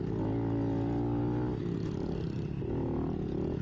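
Honda CRF110's small single-cylinder four-stroke engine pulling at steady throttle under the rider, its note rising slightly. It drops off about two seconds in, then picks up again briefly near the end.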